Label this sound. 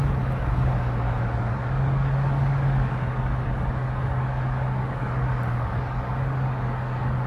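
pickup truck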